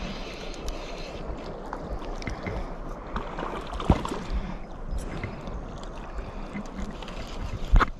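Steady rush of river water flowing over a shallow gravel bed, with a small click about halfway and a sharp knock near the end.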